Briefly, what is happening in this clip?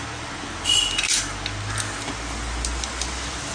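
Sharp small metallic clicks as a Core 2 Duo processor is fitted into an LGA775 motherboard socket and the socket's metal retention parts are pressed shut.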